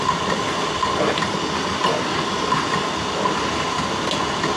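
A spoon stirring carp roe in a stainless steel pot over a steam bath: light clicks and scrapes of the spoon against the pot about once a second, over a steady hiss.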